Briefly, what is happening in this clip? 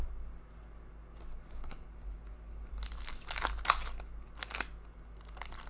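Foil trading-card pack torn open and its wrapper crinkled by hand.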